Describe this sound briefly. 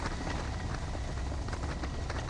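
Helicopter running steadily in flight, heard from inside the cabin with the doors off: a heavy, even low rumble of rotor and engine with a steady high whine on top.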